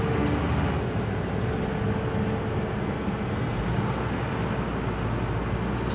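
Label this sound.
truck engine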